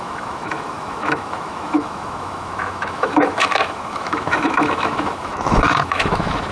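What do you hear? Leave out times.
Irregular light clicks and taps from birds at a backyard feeder, over a faint steady hum.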